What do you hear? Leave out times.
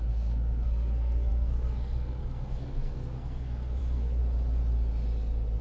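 Engine and road noise of a car driving uphill, heard from inside the cabin as a loud, steady low rumble.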